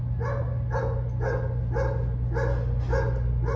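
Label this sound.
dog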